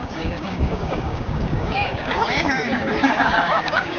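Several people talking and chatting over one another, with a few raised, lively voices in the second half.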